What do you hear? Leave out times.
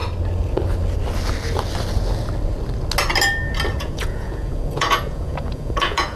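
Close-up eating sounds.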